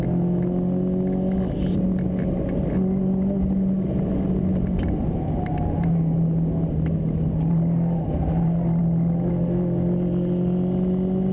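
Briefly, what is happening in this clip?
Renault Clio 172 Cup's 2.0-litre four-cylinder engine running hard under load on track, heard loud inside the cabin. The revs hold high with gear changes.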